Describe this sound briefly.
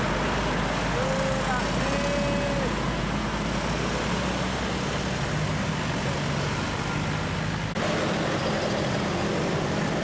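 Diesel engines of large intercity coaches pulling around a tight uphill hairpin bend. The engine note is heard in several separate passes, one bus after another.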